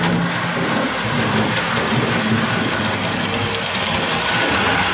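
Model railway locomotive, a Thomas the Tank Engine, running on the track with its coaches: a steady high motor whine and wheel noise, louder around four seconds in as it passes close.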